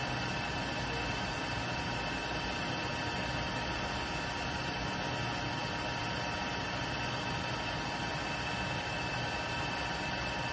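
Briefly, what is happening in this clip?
Machine-tool cutting noise in two parts.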